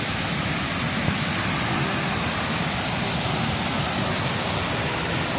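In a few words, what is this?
flowing water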